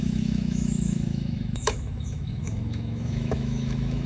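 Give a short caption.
A motor vehicle's engine running steadily.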